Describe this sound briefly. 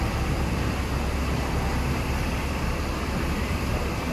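Steady low rumble of a double-decker bus's engine under a continuous wash of street and traffic noise, heard from the open top deck.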